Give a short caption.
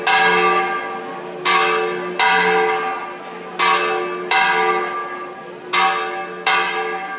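Church bells ringing.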